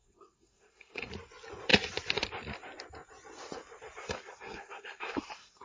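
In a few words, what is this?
dog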